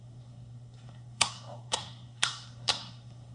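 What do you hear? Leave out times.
Slime being squeezed and folded by hand, giving clusters of sharp wet pops and clicks, several in quick succession, over a steady low hum.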